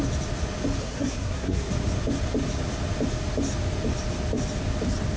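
Marker pen squeaking and scratching on a whiteboard while writing, in a series of short, quiet strokes.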